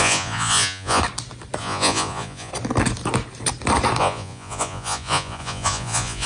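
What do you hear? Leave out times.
Small scissors snipping through a sheet of patterned paper in a run of short, irregular cuts.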